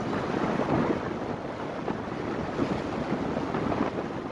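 Wind buffeting the microphone of a camera carried along in a moving vehicle: a loud, steady rushing noise with irregular flutter.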